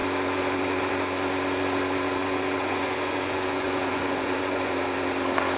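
Kawasaki ZX-7R inline-four engine running at a steady road speed. Its steady, unchanging drone and whine sit over wind and road noise.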